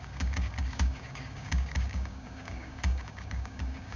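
Stylus writing by hand on a tablet screen: faint, irregular light taps and clicks with dull knocks, about three a second.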